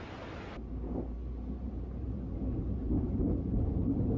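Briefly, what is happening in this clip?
Heavy, steady rain pouring down.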